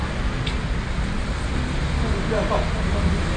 Yonghe District, New Taipei City - Father and child conversation
Father and child conversation, Sony PCM D50 + Soundman OKM II
台北市 (Taipei City), 中華民國, 29 September